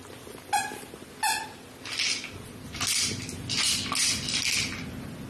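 A Shiba Inu playing with a toy on a rug: two short, sharp ringing clicks a little over half a second in, then a string of soft scuffling noises about twice a second.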